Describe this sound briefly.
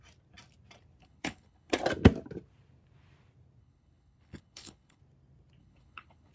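Hands handling small plastic containers and clay molds on a tabletop.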